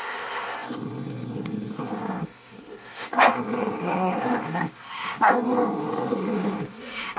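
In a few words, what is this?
dog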